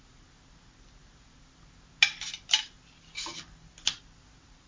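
A plastic stamp ink pad and a carved eraser stamp being handled: four sharp taps and clicks over about two seconds, starting a little after one and a half seconds in. Near the end there is a soft brush of a hand across paper.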